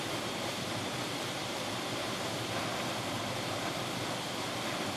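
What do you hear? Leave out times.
Steady rushing noise of a tropical storm over rough sea, unbroken and even throughout.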